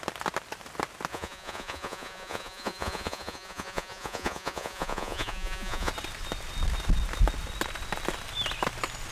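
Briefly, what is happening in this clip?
Steady rain falling, a dense pattering of drops.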